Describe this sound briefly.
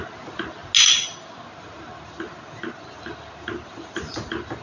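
Metal spoon spreading a thin cornflour-and-oil paste over sheets of rolled dough on a wooden board: many soft ticks and light scrapes, with three sharper clinks that ring briefly.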